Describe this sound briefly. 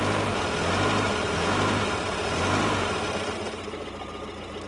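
Peugeot 205's 1.4-litre TU3 single-point-injection petrol engine cold-starting in deep frost on jump leads.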